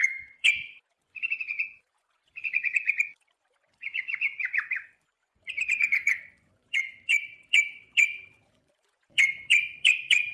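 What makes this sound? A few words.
bulbul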